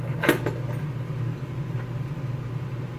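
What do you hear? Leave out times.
Steady low room hum, with a few light clicks and knocks of small objects being handled.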